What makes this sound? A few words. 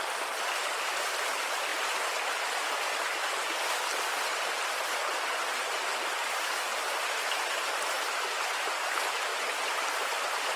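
brook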